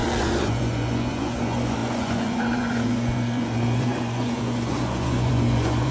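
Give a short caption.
Corded electric lawn mower running steadily while cutting grass, its motor giving an even, unchanging tone.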